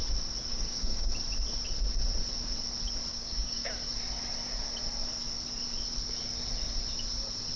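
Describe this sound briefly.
Night insects, such as crickets, trilling in a steady, unbroken high chorus.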